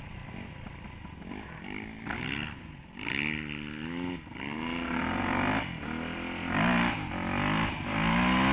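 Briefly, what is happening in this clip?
Yamaha YZ426F four-stroke single-cylinder dirt bike engine, heard from the rider's chest: it runs at low revs.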